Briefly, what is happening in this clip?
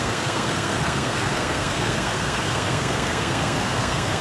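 Small waterfall with two streams of water pouring over rocks, a steady even rushing of falling water.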